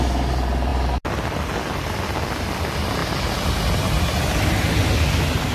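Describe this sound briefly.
A motor vehicle's engine running on the road in a steady hiss of heavy rain.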